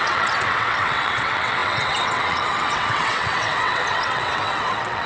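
Echoing din of a large arena hall full of volleyball play: balls being hit and bouncing on several courts at once, with a steady murmur of players and spectators.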